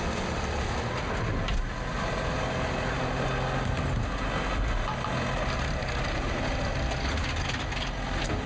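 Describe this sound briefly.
Automated side-loader recycling truck running its diesel engine while the lifting arm raises a cart and tips it into the hopper, with repeated knocks and clattering from the cart and the falling recyclables.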